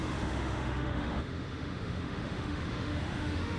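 Diesel engines of heavy double-trailer haul trucks running past on a gravel road, a steady low rumble with road noise. The sound changes about a second in as a second truck takes over.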